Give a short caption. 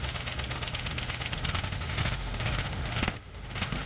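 1962 Chevrolet C10's 350 V8 running.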